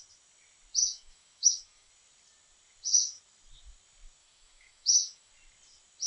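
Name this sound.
bird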